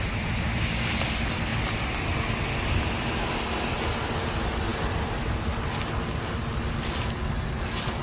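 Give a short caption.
1957 Chevrolet Bel Air's fuel-injected V8 idling steadily with a low rumble, with some wind on the microphone.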